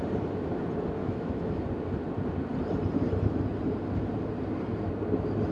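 Steady low rumble of road, tyre and engine noise inside the cabin of a moving car.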